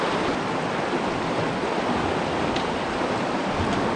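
Steady rush of water from a small river rapids.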